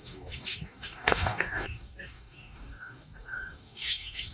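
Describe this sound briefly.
Birds chirping in many short, scattered notes over a steady high-pitched insect drone.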